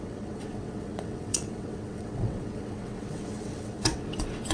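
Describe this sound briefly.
Wire whisk mixing cocoa crepe batter in a glass bowl.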